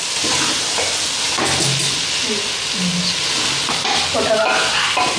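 Cooked rice being stirred into vegetables frying in a steel pot with a wooden spatula: a steady sizzle, broken by a few sharp knocks of the spatula against the pot, the loudest about one and a half seconds in and about three and a half seconds in.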